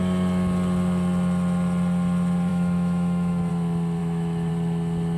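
Suzuki outboard motor running at speed and pushing the boat along, a loud, steady engine note that eases slightly in pitch over the first few seconds.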